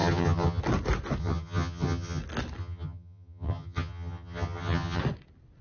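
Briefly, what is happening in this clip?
Serrated bread knife sawing through the crust of a freshly baked round loaf.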